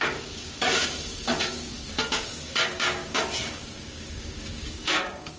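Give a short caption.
Meat sizzling on a Blackstone flat-top griddle.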